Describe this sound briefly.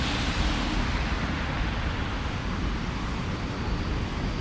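Steady rainy city-street noise: the hiss of rain and traffic on wet roads, with a low rumble.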